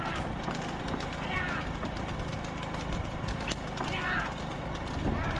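Racing bulls' hooves and a wooden bull cart clattering along a road with irregular sharp clicks over a steady low rumble, and a few short shouts from the riders.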